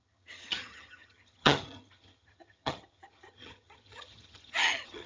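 A person laughing helplessly in wheezy, breathy bursts, with knocks and thumps on a wooden table; the heaviest thump comes about one and a half seconds in, followed by a run of small taps.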